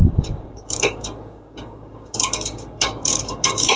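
Hand ratchet clicking as the brake caliper bolts are run down, first in a few scattered clicks and then in a rapid run of clicks from about two seconds in. A dull knock of the tool against the parts comes right at the start.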